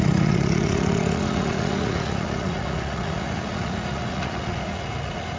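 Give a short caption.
Magnum electric stainless-steel sugarcane juicer running with a steady motor whine.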